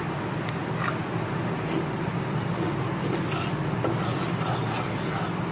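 A wooden spatula sliding through oil in a non-stick kadai, giving a few faint taps and scrapes, over a steady hiss and low hum. The oil is still heating and is not yet sizzling.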